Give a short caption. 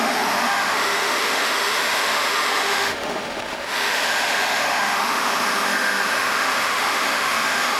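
Loud steady drone of running machinery with a constant whine, like a large blower fan.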